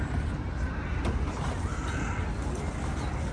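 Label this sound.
crow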